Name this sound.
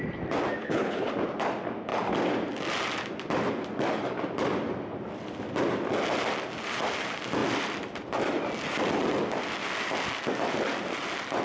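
fireworks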